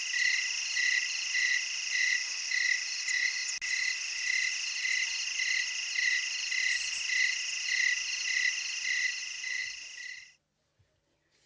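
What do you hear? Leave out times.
Night chorus of insects and frogs.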